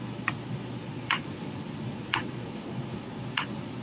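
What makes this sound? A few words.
computer mouse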